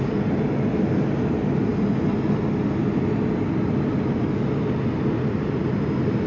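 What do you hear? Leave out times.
Steady low cabin roar inside an Airbus A220-100, the noise of airflow and its two Pratt & Whitney PW1524G engines, at an even level.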